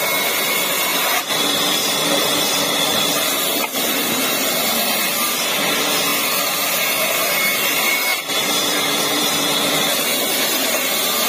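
Old sawmill bandsaw ripping lengthwise through a dry log slab: the blade and machine give a steady, high-pitched rasping noise, with a few momentary dips in level.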